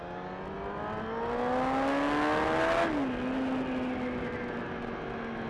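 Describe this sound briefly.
Kawasaki ZX-6R inline-four sport-bike engine under way.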